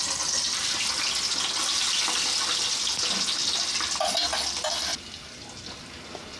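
Boiled eggs sizzling as they fry in hot oil in a pressure cooker, a steady hiss with a few short knocks about four seconds in. About five seconds in, the sizzle drops suddenly to a faint hiss.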